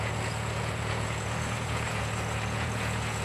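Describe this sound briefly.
Vintage International tractor engine running steadily under load while pulling a working grain binder, with the binder's mechanism clattering underneath.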